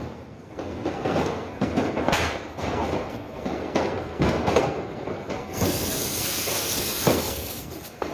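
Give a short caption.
Diwali firecrackers going off: repeated sharp bangs and crackles throughout.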